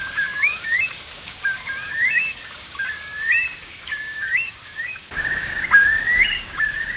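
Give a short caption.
Eurasian curlew calling.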